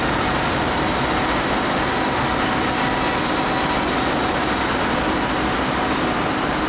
vancouver, waterfront road, can in the wind at harbour site
while waiting on the leaving signal of the sea bus - wind plays with a coke can pushing it down the steps of a stairway.
soundmap international
social ambiences/ listen to the people - in & outdoor nearfield recordings